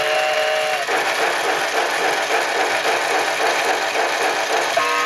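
Novelty steam-locomotive alarm clock going off: a recorded steam whistle that stops about a second in, then a steady rhythmic steam-engine chuffing, then another whistle starting near the end.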